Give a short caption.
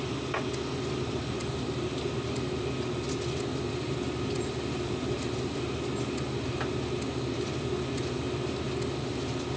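Canon inkjet photo printer running as it prints a photograph and slowly feeds the sheet out: a steady mechanical hum.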